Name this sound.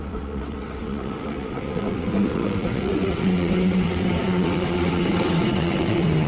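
train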